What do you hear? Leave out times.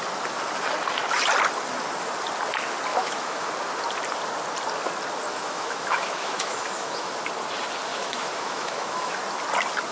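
Steady rushing ambience of running water, with short sharp calls scattered through.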